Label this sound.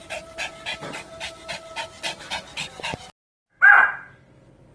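dog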